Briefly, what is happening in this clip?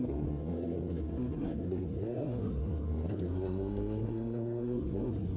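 Kawasaki ZX6R's inline-four engine running through an SC Project exhaust while ridden, its revs rising and falling several times.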